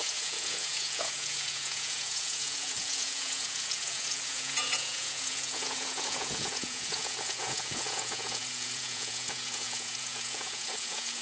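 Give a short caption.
Summer flounder (fluke) fillets frying in butter in a cast-iron skillet: a steady sizzling hiss, with a few faint clicks.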